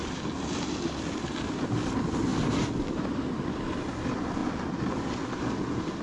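Steady rushing noise of wind on the microphone, mixed with the scrape of a snowboard sliding over snow, a little stronger about a half to two and a half seconds in.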